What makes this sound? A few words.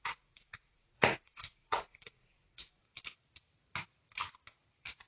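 slime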